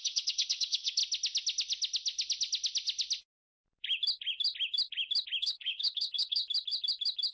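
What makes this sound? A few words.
songbird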